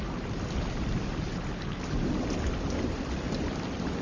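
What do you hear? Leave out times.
Thunderstorm downpour: heavy rain pouring steadily, with low rumbles swelling and fading.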